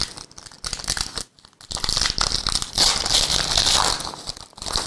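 Plastic foil wrapper of a trading-card pack being torn open and crinkled: light rustles at first, then a dense crackling rustle from about two seconds in, ending with a short crinkle near the end.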